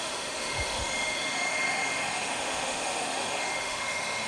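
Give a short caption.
Handheld hair dryer running steadily with a faint hum, its air blowing wet acrylic paint across a canvas.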